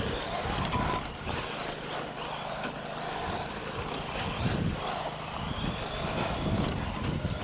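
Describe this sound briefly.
Radio-controlled rally car driving an off-road stage: a continuous irregular crunching and rattling of tyres and chassis over dirt and gravel, with no clear motor tone.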